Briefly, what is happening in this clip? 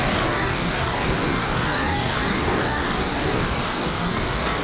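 Floodwater rushing through rapids, a steady whitewater rush of a river running well above normal after heavy rain.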